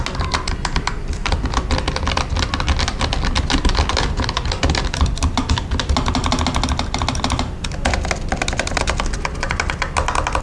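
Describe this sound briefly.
Fast, continuous typing on a Keychron K1 V4 low-profile mechanical keyboard with brown switches, a steady stream of key clacks heard as a typing sound test.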